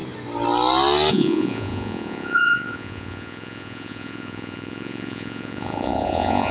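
Motorcycle engine revving up and down in quick rises and falls as it is worked through tight turns, then dropping away to a low running sound. A short high beep about two seconds in, and the engine rises once more near the end.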